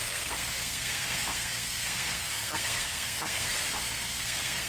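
Ducks quacking faintly on a pond, short single calls about once a second over steady outdoor background noise.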